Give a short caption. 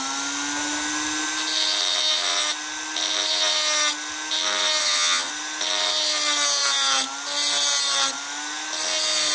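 Black+Decker rotary tool switched on and spinning up.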